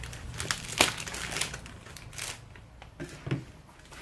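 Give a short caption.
Plastic bag crinkling as the battery acid container is pulled out of it.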